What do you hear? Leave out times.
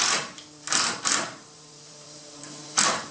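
Pneumatic nail gun fastening a door jamb through its shims.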